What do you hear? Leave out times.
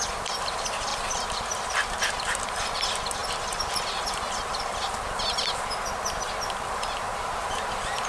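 Lionhead rabbit cropping and chewing grass.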